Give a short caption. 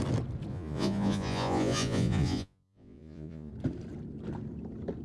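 Knocks and a rushing noise on a bass boat's deck as the angler moves about on the bow. After a short break this gives way to a steady low hum of the boat's motor with a few light taps.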